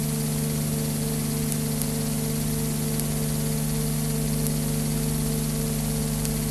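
Steady electrical hum over constant hiss, with a few faint ticks and no other sound: the background noise of a silent cine film's transfer.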